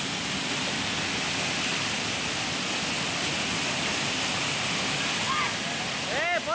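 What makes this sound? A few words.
waterfall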